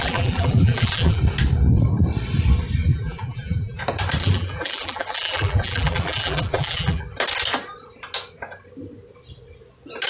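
Ratchet wrench clicking in short runs, tightening the upper mounting bolt of a motorcycle rear shock absorber.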